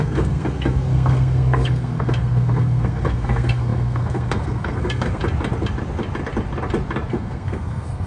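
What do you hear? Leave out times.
Ford Flex front suspension clunking and clicking as the wheel is rocked by hand.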